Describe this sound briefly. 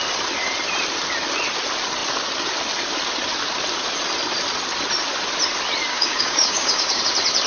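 Steady rush of a running stream, with birds chirping and trilling now and then.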